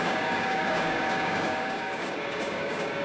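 Krone BiG Pack HDP II large square baler's driveline running: a steady mechanical whirr with faint, even whine tones, easing off slightly toward the end.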